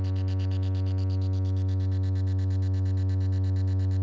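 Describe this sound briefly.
DJ speaker stack playing a loud, steady low bass tone with a buzzy row of overtones, held at one pitch without a break.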